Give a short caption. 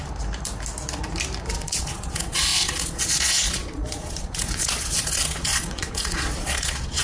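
Crinkling of a foil booster-pack wrapper.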